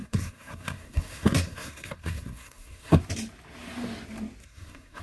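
Cardboard shipping box being opened and handled: irregular knocks, scrapes and rustles of cardboard, the loudest about one and a half, two and a quarter and two and a half seconds in.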